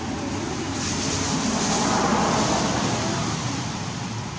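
A passing vehicle's noise swells to a peak about two seconds in and fades away, over a steady hiss of rain.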